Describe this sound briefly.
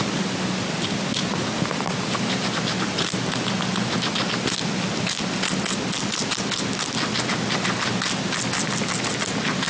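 Guinea pig crunching and chewing a crisp green vegetable close to the microphone: rapid runs of sharp, crunchy clicks with short pauses between bouts.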